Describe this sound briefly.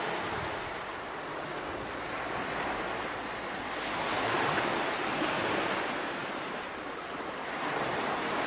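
Ocean surf.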